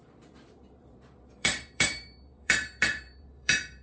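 Hand hammer striking a bare newer cast anvil with its noise damper taken off. Six sharp strikes come in three quick pairs, starting about one and a half seconds in, and each rings briefly with a clear high ring.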